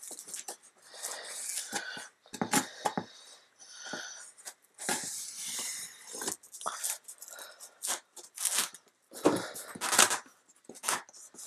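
A dull knife blade scraping and slicing along packing tape on a corrugated cardboard box, in irregular strokes, with the tape tearing and squeaking. Cardboard rustles as the flaps are pulled apart, and the loudest scrapes come about nine and a half seconds in.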